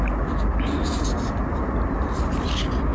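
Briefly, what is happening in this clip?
Short scratchy rustles of hands handling a Spyderco Military folding knife.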